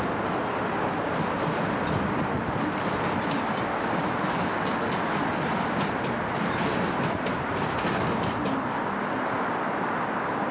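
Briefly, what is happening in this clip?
A two-unit Docklands Light Railway train of the older B90/B92 stock running away across junction pointwork. Its wheels give a steady rolling noise.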